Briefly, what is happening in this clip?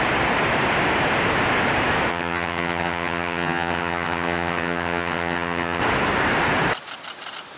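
Rushing water from a waterfall and a fast mountain stream pouring over rocks: a steady rush that changes abruptly several times.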